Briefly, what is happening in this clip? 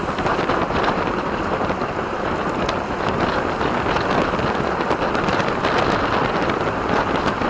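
Loud, steady wind rush on the microphone of a camera riding along on a road bike at race speed.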